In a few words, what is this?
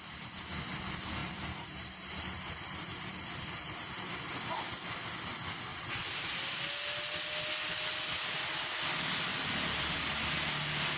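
cutting torch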